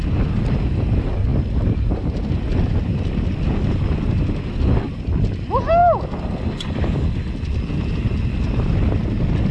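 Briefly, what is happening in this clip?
Wind buffeting the camera microphone and mountain-bike tyres rolling over a dirt singletrack, a steady rumbling noise.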